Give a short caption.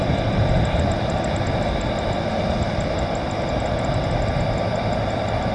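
A Boeing 747-400 freighter's four jet engines running at taxi power as it rolls along the taxiway: a steady whine of several high tones over a low rumble. A faint, fast high-pitched ticking is heard in the background.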